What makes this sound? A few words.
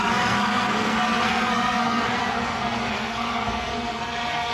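race truck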